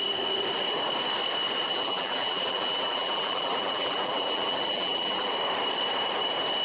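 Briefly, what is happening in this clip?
MiG-29 jet engine starting.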